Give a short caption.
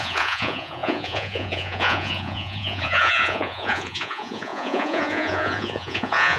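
A mixed flock of chickens, ducks and geese feeding together, clucking and chattering without pause. A handful of sharp, loud calls stand out from the chatter.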